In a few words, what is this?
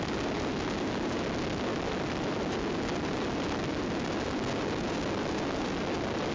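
wind noise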